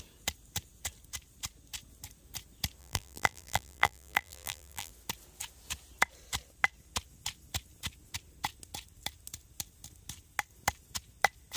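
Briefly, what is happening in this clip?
A long wooden pestle pounding chilies and garlic for chili sauce in a mortar.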